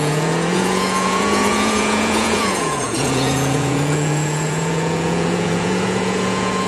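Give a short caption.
Road vehicle's engine pulling through the gears.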